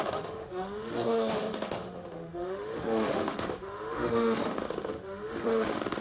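A car engine revved hard again and again, about five times, each rev climbing in pitch and dropping back.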